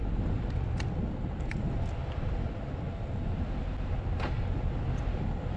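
Bajaj Pulsar NS200 motorcycle on the move: a steady low rumble of wind and road noise on the bike-mounted camera, with a few short clicks.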